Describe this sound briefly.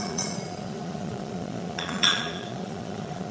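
Glass altar cruets clinking at the preparation of the wine and water for the chalice: about half a dozen light, ringing clinks.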